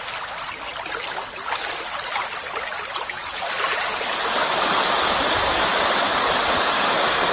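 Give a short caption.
Mountain stream water of the young Isar near its source, rushing and gurgling over stones.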